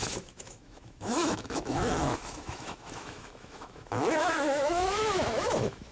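Zipper of a padded soft rifle case being pulled open in two runs: a short one about half a second in and a longer one about three and a half seconds in. Its whine rises and falls as the pull speeds up and slows.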